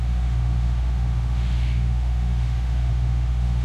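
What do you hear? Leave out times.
A steady low mechanical hum, like a motor or engine running, holding constant throughout.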